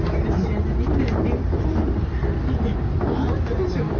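Steady low rumble of a suspended monorail car running along its track, heard from inside the car.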